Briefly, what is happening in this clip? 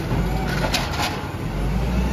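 Autocar Xpeditor garbage truck with its automated side-loader arm dumping a trash cart.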